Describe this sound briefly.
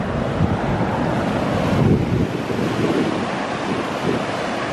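Steady rush of Bonanza Falls' rapids pouring over the rock ledges.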